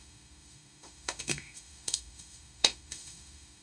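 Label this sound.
marker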